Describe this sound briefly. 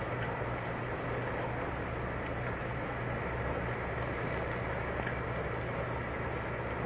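A motor running steadily with a constant low drone and a noisy hiss above it, unchanging throughout.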